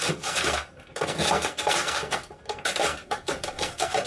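Kitchen knife chopping frozen bell pepper in a plastic food container: an irregular run of sharp knocks and crunches, several a second.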